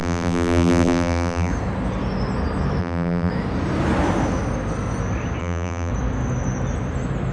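Street traffic noise, with cars passing about half a second in and again around four seconds in.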